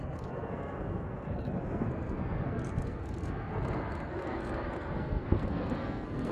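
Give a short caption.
Jet engines of a fighter formation, F-35 and F-16s, flying past.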